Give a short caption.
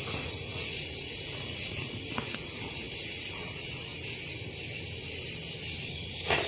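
Night insects calling.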